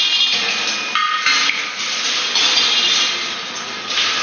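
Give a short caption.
A George Rhoads rolling-ball sculpture running: balls keep clattering and knocking along its wire tracks and lifts, and set off short metallic bell and chime tones at many different pitches, one after another.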